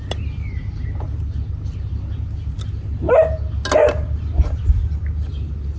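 A dog barking twice in quick succession, about halfway through, over a low steady hum.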